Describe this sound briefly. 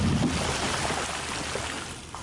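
Water sprayed from a handheld nozzle onto a microphone to imitate heavy rain: a dense, steady hiss.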